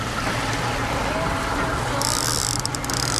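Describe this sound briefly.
Outboard motor running steadily as the boat trolls, with wind and water rushing past.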